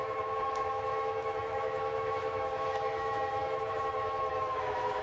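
Southern Pacific five-chime steam whistle on Sierra Railway no. 34 blowing one long held chord, dropping slightly in pitch near the end.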